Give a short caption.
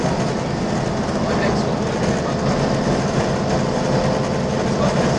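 Inside a Volvo B10BLE single-deck bus running at speed: steady engine drone and road noise.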